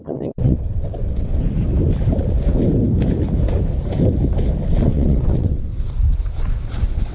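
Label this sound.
wind noise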